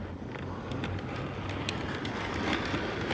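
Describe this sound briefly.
Model train running along layout track: irregular clicks and rattles of the wheels and cars on the rails.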